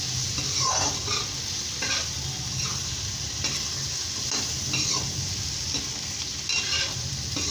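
A metal spatula stirring potato and cauliflower pieces around a kadhai, scraping against the pan several times, while the oil and spice masala sizzle steadily underneath.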